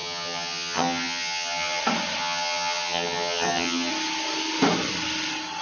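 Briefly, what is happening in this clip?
Armature assembly press cycling.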